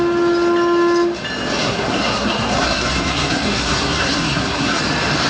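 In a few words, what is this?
freight train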